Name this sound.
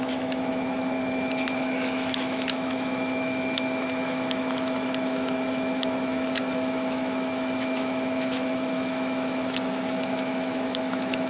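machine hum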